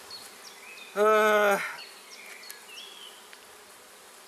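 Honeybees buzzing around an open hive, with one bee passing close for just under a second about a second in: a loud, steady buzz that drops back to the faint hum of the colony.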